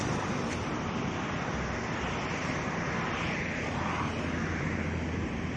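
Steady traffic noise beside a busy multi-lane road: a constant rumble of passing vehicles, swelling slightly midway.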